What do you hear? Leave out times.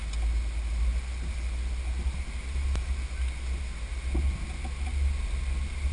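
Low, uneven rumble of a Jeep crawling slowly over slickrock, picked up by a camera mounted on the vehicle.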